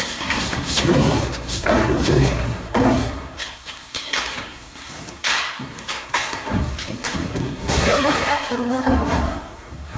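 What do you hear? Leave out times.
Irregular knocks, thumps and rattles from handling a thin aluminium sheet clamped between long wooden boards while it is squeezed into a bend, with low talk in between.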